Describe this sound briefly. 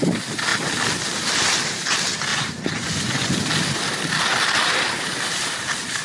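Skis scraping and hissing over packed snow through a series of turns.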